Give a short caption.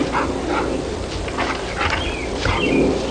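A dog's sounds at close range, with scattered short clicks and faint high chirps.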